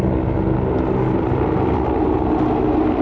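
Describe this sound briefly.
Four CH-146 Griffon helicopters passing overhead in formation: a rapid rotor beat under the steady whine of their twin turboshaft engines, the pitch sinking slightly as they go by.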